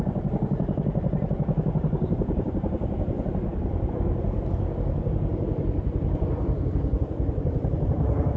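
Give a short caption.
Chinook tandem-rotor helicopter overhead, its rotors making a rapid, even thudding beat.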